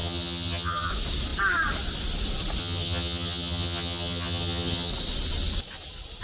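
A crow cawing twice about half a second in, the second call louder, over a steady high-pitched hiss of outdoor background. The background drops off abruptly near the end.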